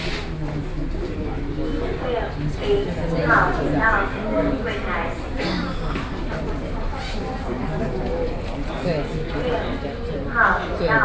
Ministry of Health and Welfare, Taipei - Counter waiting
Waiting broadcast message when the file handle, Sony PCM D50+ Soundman OKM II
9 October, 10:27